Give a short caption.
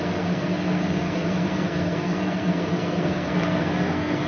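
Steady electrical hum with fan noise, a low drone under an even whir.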